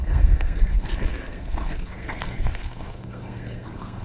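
Water trickling and dripping from a glazed ceramic urn fountain, with scattered small splashes. A low rumble on the microphone in the first second.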